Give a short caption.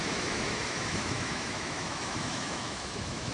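Sea surf washing in steadily.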